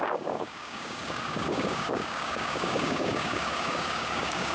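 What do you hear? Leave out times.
Truck engine idling steadily.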